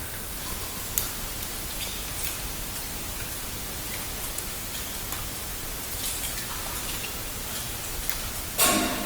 Saint Neot, Wielka Brytania - inside cavern
soundscape inside Carnglaze Cavern